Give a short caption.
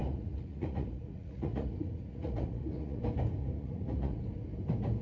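An ex-Odakyu HiSE Romancecar electric train running at speed, heard from its observation seat.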